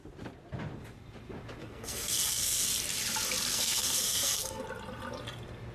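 A bathroom faucet runs into a porcelain sink as hands are rinsed under the stream. The water comes on sharply about two seconds in and is shut off about two and a half seconds later.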